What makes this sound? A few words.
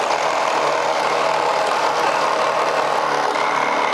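reciprocating saw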